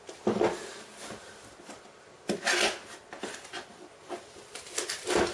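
A cardboard motherboard retail box being opened by hand. Three short knocks and rustles of the lid and packaging come about half a second in, around two and a half seconds in and near the end, with quiet handling between them.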